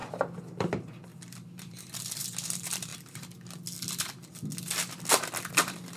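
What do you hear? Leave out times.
Foil wrapper of a trading card pack being torn open and crinkled.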